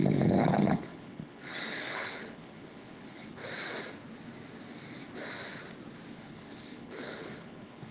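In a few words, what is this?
dog breathing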